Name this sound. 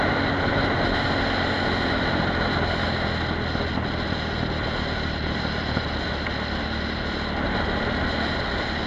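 motorcycle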